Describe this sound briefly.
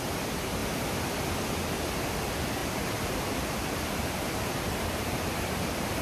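Steady, even rush of a tall waterfall's falling water.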